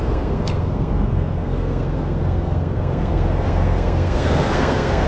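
Wind buffeting the microphone over the steady wash of ocean surf, with a wave rushing in louder near the end. A single sharp click about half a second in.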